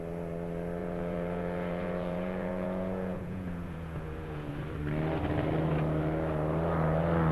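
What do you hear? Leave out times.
Rally car engines at full throttle on a dirt special stage.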